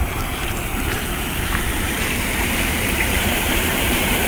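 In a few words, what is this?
running water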